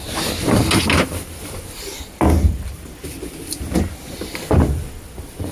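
Denim jeans being handled and pushed into the drum of a Panasonic top-load washing machine: cloth rustling with several dull thuds and knocks against the drum, the loudest about two seconds in.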